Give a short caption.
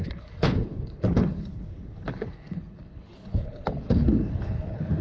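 Stunt scooter riding on concrete skatepark ramps: the wheels roll with an uneven rumble, broken by several sharp clacks and thuds as the deck and wheels hit the surface.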